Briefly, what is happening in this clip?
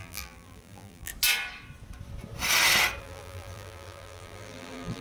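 Angle grinder with an abrasive cut-off disc cutting through a thick-walled steel tube with a steady high whine.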